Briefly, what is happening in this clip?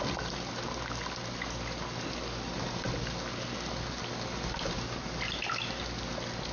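Peeled potatoes being set by hand into a pot of beef broth: faint, irregular small plops and splashes, with an occasional light knock.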